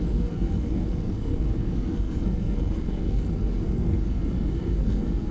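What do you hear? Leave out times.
Jet airliner's underwing turbofan engines at takeoff power, heard from inside the cabin through the takeoff roll and lift-off: a steady deep rumble with a few steady higher whining tones over it.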